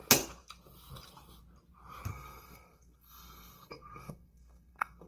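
A fork clicks sharply against a plate once just after the start. Then come a person's audible breaths and soft eating sounds between mouthfuls, with a few small clicks of the fork.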